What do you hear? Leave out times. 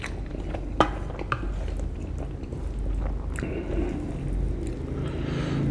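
Close-miked chewing and biting of instant noodles and tahu tek (fried tofu in peanut sauce): a steady run of wet mouth smacks and short clicks.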